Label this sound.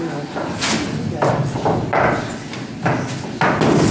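thumps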